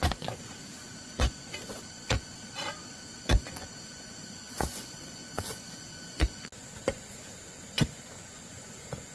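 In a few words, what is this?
knocks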